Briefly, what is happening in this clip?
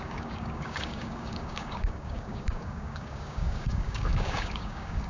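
Lake water lapping and wind.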